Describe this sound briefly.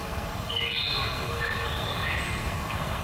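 Wild turkey gobbler gobbling from the field, among songbirds singing in the woods, over a steady low rumble of background noise.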